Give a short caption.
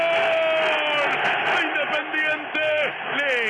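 Radio football commentator's drawn-out goal cry.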